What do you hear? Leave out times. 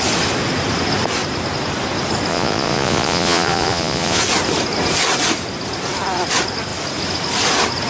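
A steady high-pitched insect drone over a soft hiss. Scattered brief scratchy scrapes of sand come as an olive ridley sea turtle digs its nest hole with its hind flippers, and there are a few short chirps.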